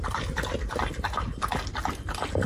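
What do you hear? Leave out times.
Dog eating from a bowl: a rapid, steady run of wet chewing, lapping and smacking sounds.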